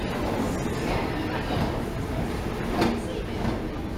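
Steady low rumble of a London Underground station with indistinct voices, and a single sharp knock about three seconds in.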